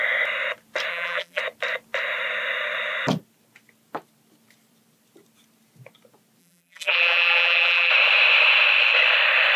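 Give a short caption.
A pair of 2001 Gundam Wing toy walkie-talkies hissing static through their small speakers.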